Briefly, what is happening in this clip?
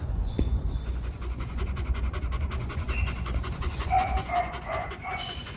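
Australian cattle dog (blue heeler) panting, in several bouts of quick breaths with quieter stretches between.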